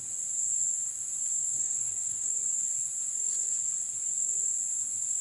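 Insects in a steady, high-pitched chorus: one continuous shrill drone with no break.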